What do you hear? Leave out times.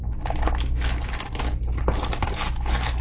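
Packaging crinkling and rustling as it is handled and opened, a quick irregular run of crackles over a steady low hum.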